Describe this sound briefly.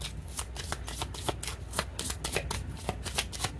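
A deck of oracle cards shuffled by hand.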